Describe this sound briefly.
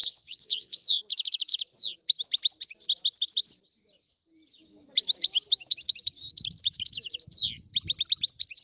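European goldfinch singing: long runs of fast twittering notes, rapid trills and quick pitch glides.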